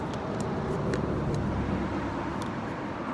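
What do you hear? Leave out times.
A passing car.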